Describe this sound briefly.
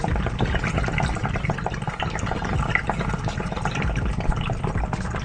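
Water bubbling steadily in a glass water pipe as vapor is drawn through it from a vaporizer hose.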